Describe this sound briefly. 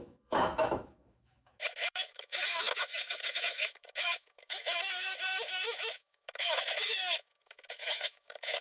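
Corded power tool working a plywood boat deck.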